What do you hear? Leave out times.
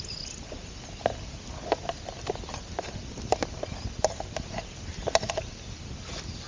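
Small wood campfire crackling.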